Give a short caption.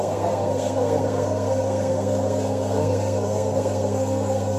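Steady hum of running machinery, an even drone on a few fixed pitches that holds level throughout.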